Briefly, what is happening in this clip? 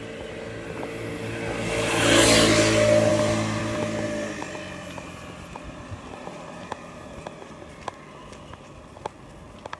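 A car passes.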